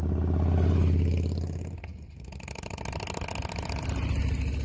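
Big V-twin touring motorcycles pass close by one after the other, their engines rumbling low. The first comes in suddenly and loud, peaks about a second in and fades; a second builds up over the last two seconds.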